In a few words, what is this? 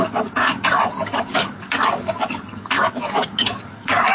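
chicken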